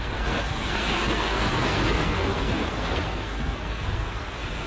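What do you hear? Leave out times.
Black Sea waves washing in and breaking against shoreline rocks.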